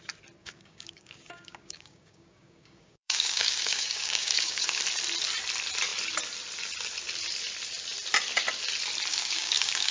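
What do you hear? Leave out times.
Spice-marinated chicken pieces frying in hot oil in a pan.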